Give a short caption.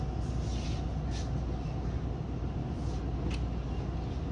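Passenger coach of a moving express train, heard from its open doorway: a steady low running rumble with sharp clicks and clacks at irregular moments.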